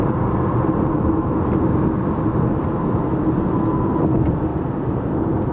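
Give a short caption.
Car driving at highway speed, heard from inside the cabin: a steady hum of road and engine noise with a faint constant drone.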